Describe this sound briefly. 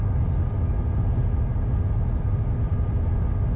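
EMD F7 locomotive's 16-cylinder two-stroke 567 diesel prime mover running steadily at constant throttle, heard from inside the cab.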